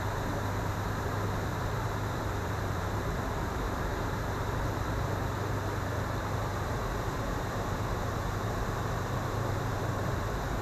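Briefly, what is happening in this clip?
A passenger boat's engine running steadily: a constant low hum with an even rush of noise over it.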